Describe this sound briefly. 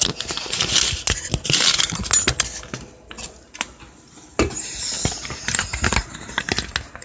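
Handling noise of a smartphone being turned around and fitted into its holder.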